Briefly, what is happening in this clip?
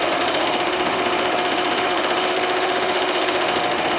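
Baileigh MH-19 power hammer running with thumbnail shrinking dies, pounding rapidly and without a break on a steel panel as the panel is fed through to form shrinking tucks. The hammering is loud, with a steady metallic ring over the fast blows.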